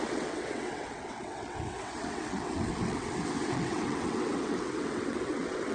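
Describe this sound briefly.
Rough Pacific surf.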